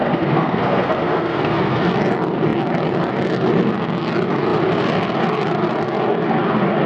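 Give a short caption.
Loud, steady jet noise from a Slovak Air Force MiG-29's twin Klimov RD-33 turbofans as the fighter flies its display overhead.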